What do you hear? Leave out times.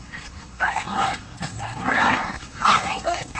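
Small dogs playing rough together, chasing and wrestling with short bursts of dog vocalizing.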